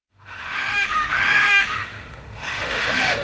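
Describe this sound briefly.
Macaws calling in flight.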